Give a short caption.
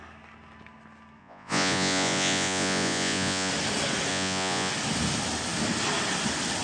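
High-pressure washer wand blasting hot water and detergent against a semi tractor's cab side and steps.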